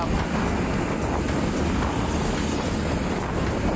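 Wind rushing over the microphone of a moving Honda Supra GTR 150 motorcycle, with engine and road noise underneath, steady throughout.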